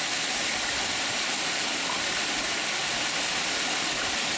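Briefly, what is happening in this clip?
Waterfall pouring into a rock pool: a steady, even rush of falling water.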